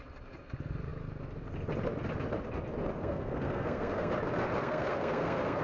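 Motor vehicle engine running on a rough off-road track, coming in about a second in and growing steadily louder, with a rushing noise building alongside it.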